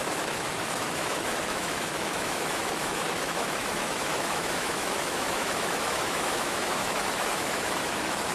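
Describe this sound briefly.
Steady rush of wind on the microphone of a riding motorcycle at road speed, with the Yamaha's inline-four engine running underneath.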